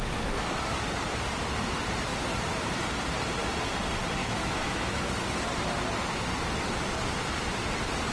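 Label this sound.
wind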